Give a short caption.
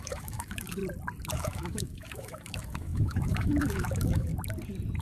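Muddy water sloshing and trickling softly around people wading and groping under the surface, with small scattered splashes.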